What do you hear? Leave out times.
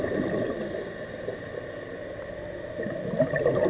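A diver breathing underwater through a breathing regulator.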